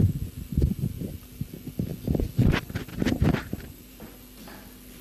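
Microphone handling noise: a run of low thumps and rubbing as the microphone is adjusted, lasting about four seconds, then only a faint steady hum.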